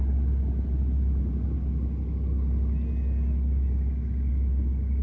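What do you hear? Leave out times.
Outdoor street ambience dominated by a steady low rumble of road traffic, with faint voices now and then.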